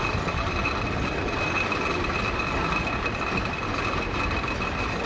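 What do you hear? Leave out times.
Diesel multiple unit running at speed, heard from an open window on board: steady engine and wheel rumble with wind rush.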